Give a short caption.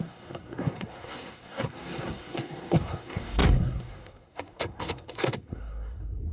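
Metal clanks and clicks of a Coleman propane camp stove being closed up.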